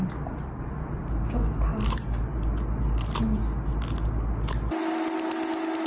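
Pollock roe (myeongran) sizzling in sesame oil in a frying pan, a steady hiss with scattered pops. About four and a half seconds in it gives way abruptly to a steady hum with a fast, even ticking.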